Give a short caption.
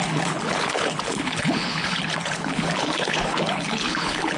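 Handling noises.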